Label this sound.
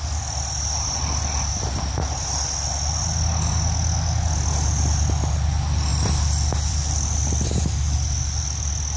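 insects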